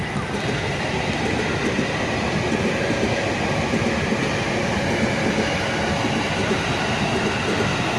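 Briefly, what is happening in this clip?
Electric commuter trains (KRL Commuter Line EMUs) running past, with a steady noise of wheels and motors on the rails.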